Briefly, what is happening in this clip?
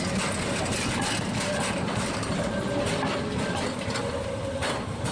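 Historic Konstal tram rolling over the rails, its wheels clattering across rail joints and points.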